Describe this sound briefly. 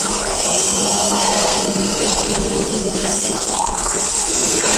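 Two people brushing their teeth with manual toothbrushes: a faint, rapid, continuous scrubbing of bristles on teeth.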